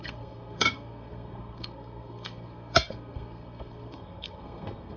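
A metal fork clinking against a plate while eating noodles, a few light clicks with one sharp clink about three seconds in, over a steady low hum.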